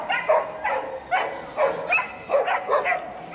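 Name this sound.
dog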